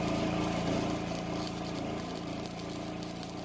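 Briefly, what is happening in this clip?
A steady engine hum.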